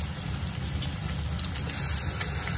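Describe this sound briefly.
Battered vegetables deep-frying in hot oil, a steady crackling sizzle over a low, even hum.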